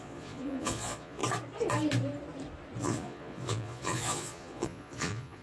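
Spoon stirring a thick mayonnaise-and-chopped-vegetable mix in a stainless steel bowl, with repeated irregular clinks and scrapes of the spoon against the bowl.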